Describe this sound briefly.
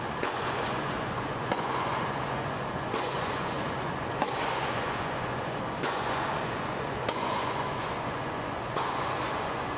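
Tennis baseline rally on clay.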